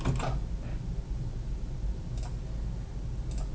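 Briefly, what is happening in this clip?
Computer keyboard keys being typed in a slow, irregular run of clicks, over a steady low hum.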